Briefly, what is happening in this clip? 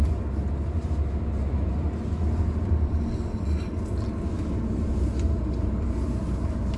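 Steady low rumble of a car's road and engine noise, heard from inside the cabin while driving.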